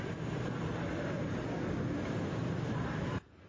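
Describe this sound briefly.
Steady city traffic noise.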